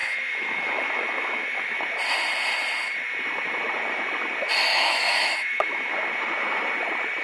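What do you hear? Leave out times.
A diver's breathing inside a diving helmet.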